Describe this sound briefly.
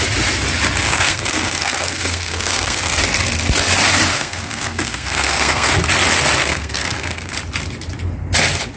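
Plastic packaging crinkling and rustling as hands open a clear plastic bag and pull a garment out. It is dense and crackly for most of the stretch.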